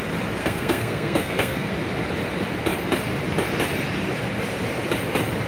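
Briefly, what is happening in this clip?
A train running along the tracks, its wheels clacking over rail joints.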